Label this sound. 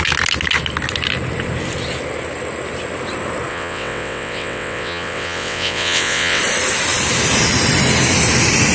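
spray can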